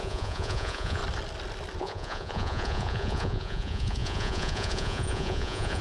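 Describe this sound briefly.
Wind buffeting an action camera's microphone while a Giant TCX gravel bike on 38 mm WTB Riddler tyres rides a dirt trail, with rumble and frequent knocks and rattles from bumps.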